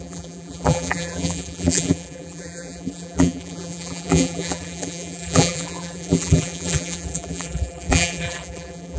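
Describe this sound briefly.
Bellota axe chopping pine branches.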